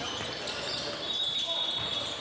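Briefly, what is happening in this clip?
Basketball game on a hardwood gym floor: the ball bouncing, sneakers giving a couple of brief high squeaks, and players' indistinct calls, all echoing in a large hall.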